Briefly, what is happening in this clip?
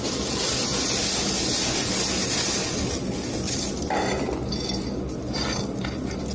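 Cooking sounds: utensils clinking and scraping against pots and pans, with stretches of sizzling and scattered sharp clicks.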